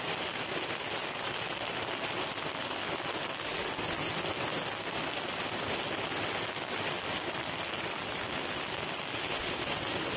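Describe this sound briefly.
Rough sea breaking and washing onto a beach in the rain: a steady, even hiss of surf and rain with no separate crashes standing out.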